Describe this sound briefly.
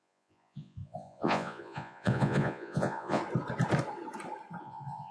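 Computer keyboard being typed on in irregular clacks.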